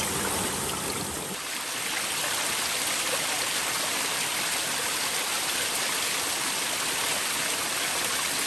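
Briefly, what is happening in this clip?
Waterfall and mountain stream, water rushing steadily over rocks in an even hiss.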